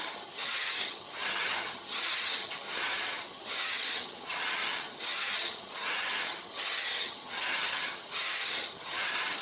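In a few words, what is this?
breathing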